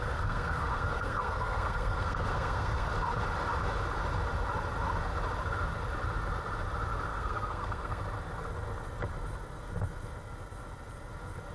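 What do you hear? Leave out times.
Motorcycle engine running on the move.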